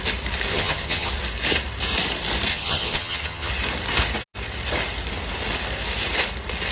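Rustling and crinkling of plastic-wrapped clothing being rummaged through in search of stock, with scattered short clicks and a brief dropout in the audio near the middle.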